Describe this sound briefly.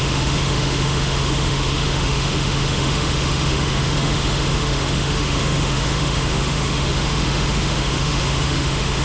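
Helicopter in flight: loud, steady engine and rotor noise with a constant low hum.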